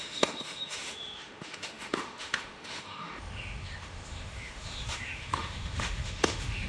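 A few sharp knocks of a tennis ball off racket and hard court, with footsteps, on an outdoor court. Birds chirp in short calls, and a low rumble of wind on the microphone comes in about halfway and grows louder.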